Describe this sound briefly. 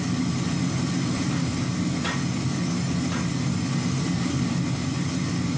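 Large power forging press running with a loud, steady low drone of machinery.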